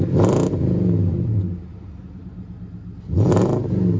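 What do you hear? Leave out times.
2018 Nissan Titan's 5.6-litre V8 through a factory true-dual exhaust with stock catalytic converters and a 14-inch Magnaflow muffler, heard at the tailpipe. It idles steadily.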